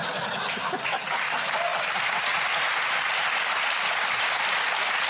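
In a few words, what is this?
audience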